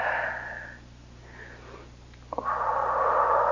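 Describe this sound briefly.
A folded dish towel used as a slider swishing across a hardwood floor under a bare foot in a sliding back lunge.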